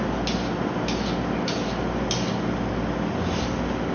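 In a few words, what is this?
vegetable peeler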